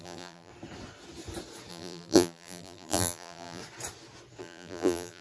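Rummaging: a few scattered knocks and clinks of hard objects being moved and handled, the loudest about two and a half seconds in, another a moment later and a smaller one near the end.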